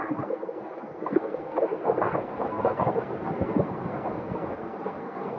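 Wind buffeting and rustling on the microphone of a handheld phone during a ride, an irregular crackling rumble with scattered bumps that grows busier about a second in.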